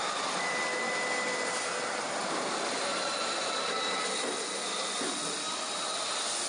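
TK3636 CNC router's axis motors driving the gantry to its home position: a steady mechanical whine over a hiss, with thin tones that change pitch partway through as the motion changes.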